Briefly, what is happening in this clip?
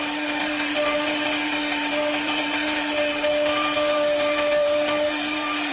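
CNC router spindle running at a steady pitch with a constant hum while its profiling bit cuts a stepped raised-panel moulding into a wooden door board. A higher whine and the hiss of cutting come and go as the bit works through the wood.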